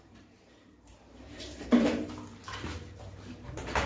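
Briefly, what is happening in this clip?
Water being splashed over a wet dog during its bath.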